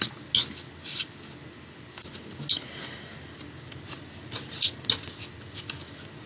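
Small craft scissors snipping little pieces off a sheet of foam adhesive dimensionals: a handful of short, sharp snips spread over several seconds.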